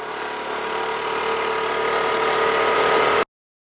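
A motor vehicle's engine running steadily, swelling gradually louder over about three seconds, then cut off abruptly.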